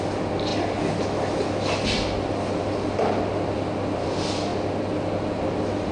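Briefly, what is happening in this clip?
Steady room hum with faint handling rustles and clicks.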